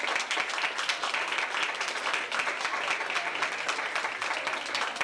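An audience applauding, many hands clapping at once at an even level.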